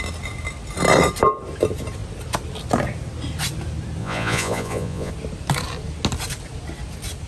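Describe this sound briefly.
Metal and plastic basins and bowls knocking and clattering as they are turned over and set down, with scattered knocks and short scraping clatters.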